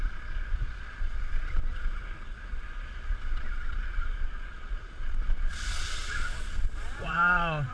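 Fishing reel being cranked on a boat at sea, under a steady low rumble of wind and water on the microphone. A brief rushing hiss comes about six seconds in, and a short voice call near the end.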